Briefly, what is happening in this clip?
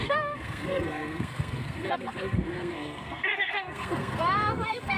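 Several people talking and calling out while riding in an open vehicle, over the steady low rumble of its engine and the road.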